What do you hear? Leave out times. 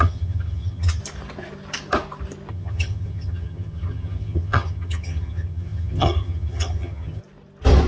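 Mouth sounds of someone eating by hand: scattered wet chewing clicks and lip smacks.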